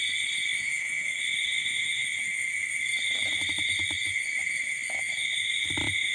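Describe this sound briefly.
A steady chorus of insects.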